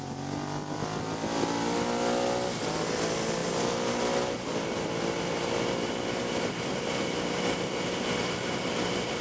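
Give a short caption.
Motorcycle engine heard from on the bike, with wind noise throughout.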